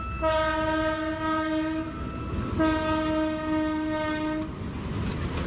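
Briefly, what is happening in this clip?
Philippine National Railways locomotive-hauled train sounding its multi-tone air horn in six long blasts, the last one weaker, as a warning for the level crossing.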